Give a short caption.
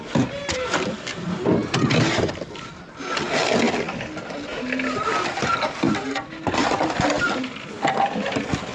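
Mason's trowel scraping and scooping cement mortar in a basin: a series of short scrapes and knocks.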